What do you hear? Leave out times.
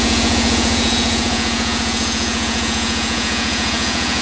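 Large vertical band saw running steadily, its blade ripping through teak wood fed by hand, with a constant machine hum under the rasp of the cut.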